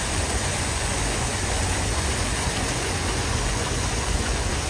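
Steady outdoor ambient noise: an even rushing hiss with a low rumble underneath and no distinct events.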